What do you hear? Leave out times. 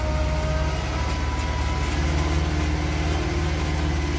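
Yağmur YET 510 patpat's engine running steadily while it is driven along a dirt track, its pitch shifting slightly up and down with engine speed.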